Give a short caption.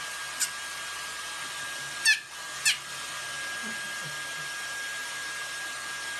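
A hair dryer blows steadily with a thin whine while a fluffy white puppy, sitting in a tub after a bath, gives a few short, high yips.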